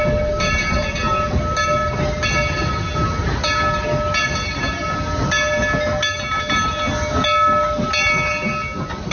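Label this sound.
locomotive bell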